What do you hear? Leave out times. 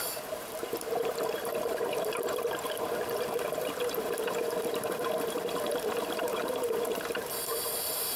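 Scuba diver breathing through a regulator.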